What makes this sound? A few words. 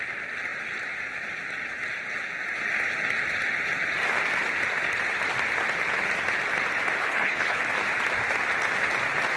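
applause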